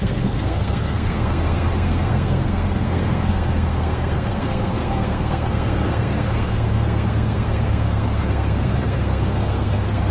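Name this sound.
aircraft engine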